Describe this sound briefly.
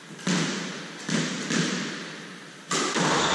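Squash rally.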